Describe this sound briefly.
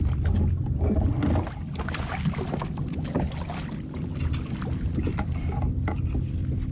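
Handling sounds and sharp knocks on a kayak, about three of them standing out, over a steady low hum.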